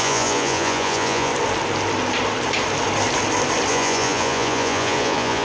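Vermicelli upma simmering in water in a kadai, a steady bubbling hiss, with two short clicks from the metal ladle against the pan a little past two seconds in.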